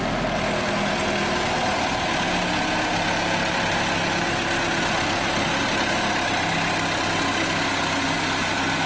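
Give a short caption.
Engine of a Sellick SD-80 rough-terrain forklift running steadily as it carries a log.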